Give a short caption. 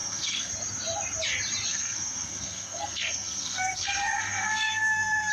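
A rooster crowing.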